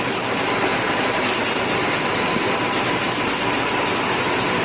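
Coloured pencil shading on paper in rapid, even back-and-forth strokes: a steady rhythmic scratching.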